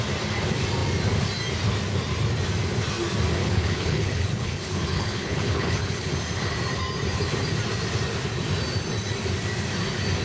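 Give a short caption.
Loaded CSX coal train's hopper cars rolling past, a steady loud noise of steel wheels on rail, with faint thin high-pitched wheel squeal on top.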